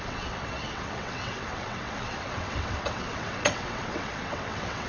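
Two light metallic clicks of a screwdriver tip against a screw head on a metal mounting plate, about half a second apart, the second louder, over a steady background hiss.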